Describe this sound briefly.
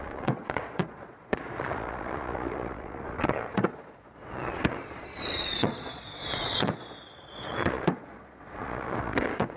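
Fireworks display: a steady run of sharp bangs from bursting shells, and at several points clusters of high whistles sliding down in pitch.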